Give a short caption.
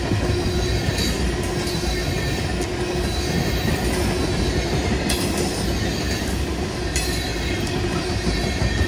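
Freight train of tank cars rolling past close by.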